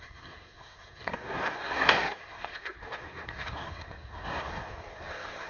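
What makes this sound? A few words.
footsteps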